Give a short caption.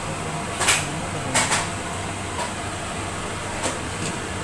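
Soup at a rolling boil in a large stainless steel stockpot, a steady hiss and hum, broken by a few sharp knocks and clicks as the pot's glass lid is taken off and handled.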